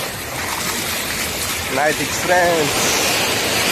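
Sea surf breaking on a beach, a steady rushing noise, with wind on the microphone. A short vocal sound from a man breaks in twice around the middle.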